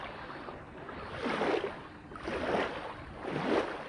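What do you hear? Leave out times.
Small waves lapping on a shingle beach.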